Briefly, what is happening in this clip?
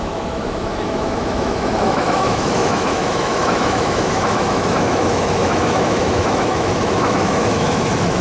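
Dutch Railways (NS) Sprinter electric passenger train passing at speed.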